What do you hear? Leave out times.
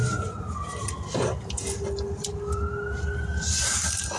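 Phone handling noise: knocks, clicks and rubbing as it is moved against hoses and metal parts in an engine bay.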